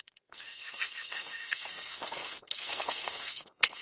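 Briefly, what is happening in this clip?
Pressure washer spraying down a lawn tractor.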